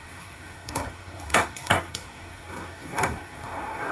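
Plastic K'nex parts clicking and tapping against each other and the wooden tabletop as a hand turns and moves the model: a handful of light, irregular clicks, the two sharpest a little under two seconds in.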